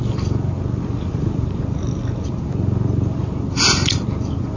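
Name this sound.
cat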